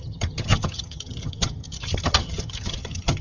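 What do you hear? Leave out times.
A bunch of keys jangling, with many sharp, irregular clicks and knocks, as of a key being worked in a door lock.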